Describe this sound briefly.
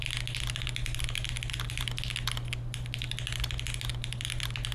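Continuous typing on a Singa Kohaku mechanical keyboard fitted with lubed and filmed Gateron FC switches on a carbon fiber plate: a rapid, unbroken stream of bright, clacky keystrokes that pauses briefly a couple of times. A steady low hum runs underneath.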